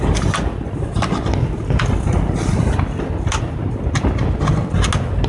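Light, irregularly spaced plastic clicks and taps from a Canon Autoboy Epo compact film camera being handled as a film cassette is seated and the leader laid across the film gate, about eight clicks with two louder ones.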